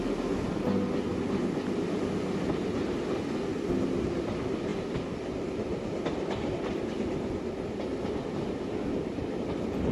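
Steam-hauled passenger train running along the line, heard from an open carriage window: a steady rumble of the coaches' wheels on the rails.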